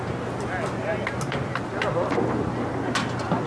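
Distant voices of lacrosse players and spectators calling out across the field, over a steady low hum. A quick run of sharp clacks comes between about one and two seconds in, with one more about three seconds in.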